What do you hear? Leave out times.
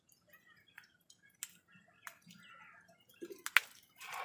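House crows pecking grain off a concrete floor, their beaks tapping in scattered clicks.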